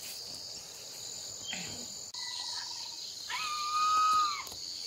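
Steady high insect chorus over the fields, joined near the middle by a clear whistle-like call held for about a second that drops away at its end; the background changes abruptly about halfway through, with a few faint ticks.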